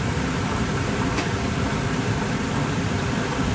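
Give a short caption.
Vegetables deep-frying in a commercial fryer: the oil gives a steady bubbling sizzle, over a faint steady mechanical drone.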